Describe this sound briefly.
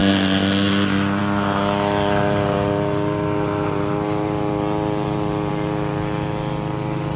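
Twin-cylinder DA120 gas engine of a large radio-controlled Yak, running steadily at low throttle.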